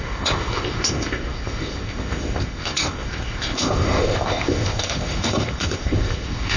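About nine sharp clicks and taps at irregular intervals, the loudest about halfway through.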